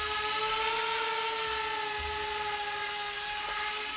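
Z-2 bi-copter's two electric rotors hovering: a steady motor-and-propeller whine whose pitch wavers slightly as it holds position, growing a little fainter near the end.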